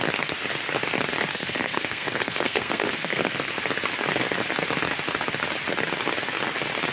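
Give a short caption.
Heavy rain pouring steadily onto flooded ground and puddles, a dense patter of countless drops.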